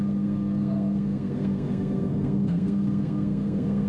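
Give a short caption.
Pagani Zonda Revolucion's V12 idling steadily through its racing exhaust.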